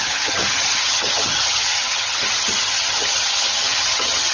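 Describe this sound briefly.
Carrot and capsicum strips sautéing in oil in a frying pan: a faint, steady sizzle, with a spatula stirring them and making scattered light scrapes and taps.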